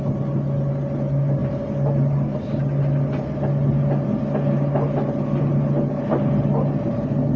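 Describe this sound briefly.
Running noise of an RER B commuter train heard from inside the carriage.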